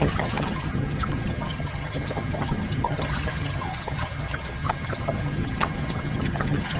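Water lapping and dripping around a pontoon boat on the water, with many small splashes and clicks over a steady low rumble of wind on the microphone.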